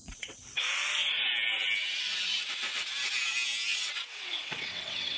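Angle grinder with a cut-off wheel cutting through square steel tubing: a loud steady grind from about half a second in, then the motor winds down with a falling pitch. A sharp metallic clink comes near the end.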